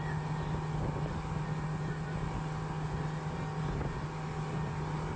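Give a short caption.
A 75 hp Honda four-stroke outboard running steadily at towing speed, with the wake rushing behind the boat and wind buffeting the microphone.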